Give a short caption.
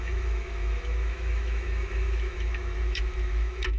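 John Deere 1026R sub-compact tractor's three-cylinder diesel engine running steadily under load while a snow pusher blade scrapes along and shoves a mass of snow.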